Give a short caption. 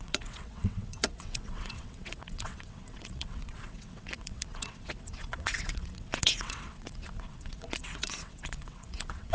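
Close-miked eating sounds: a wooden spoon tapping and scraping in a glass bowl of affogato, vanilla ice cream melting in coffee, with soft mouth sounds of eating it and many small clicks.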